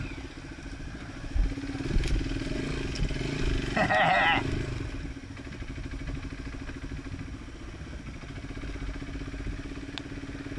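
Small single-cylinder dirt-bike engine running steadily at low speed while the bike rides over rough ground, with a few knocks from the ride. A brief, louder wavering burst comes about three and a half seconds in.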